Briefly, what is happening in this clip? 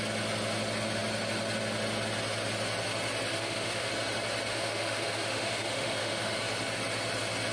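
Surface grinder running steadily, its wheel spinning on a freshly balanced SOPKO wheel hub while the table traverses back and forth during a light test grind.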